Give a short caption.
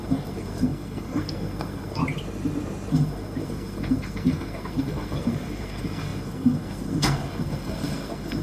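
Hot water poured slowly from a ceramic teapot into a paper drip-bag coffee filter, with brewed coffee dripping through into a glass cup: faint, irregular small drips and trickles.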